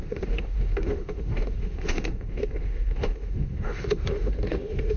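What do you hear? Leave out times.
Mountain bike ridden over a rough dirt trail, picked up by a camera mounted on the handlebar stem: a continuous low rumble of tyres and frame vibration, with frequent clicks and rattles from the bike.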